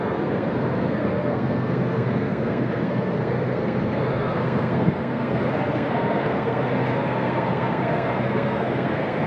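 Heavy mining machinery running steadily as a mining shovel loads a haul truck: a steady low hum under a wide, even rushing noise.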